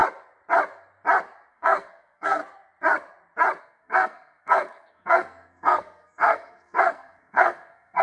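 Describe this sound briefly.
German Shepherd Dog barking continuously at a blind.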